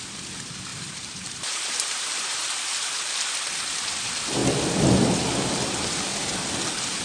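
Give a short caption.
Steady rain with rolling thunder.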